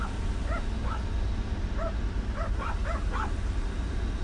Delimara, Marsaxlokk, Malta - Delimara power station hum
above Delimara power station, Delimara / Marsaxlokk, Malta. Power station at work, hum
(SD702 DPA4060)